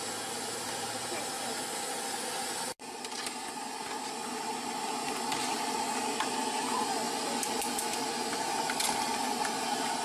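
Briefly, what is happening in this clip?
Steady hissing of a street-food noodle cart's boiling water pot and the stove under it, with scattered light clicks of utensils.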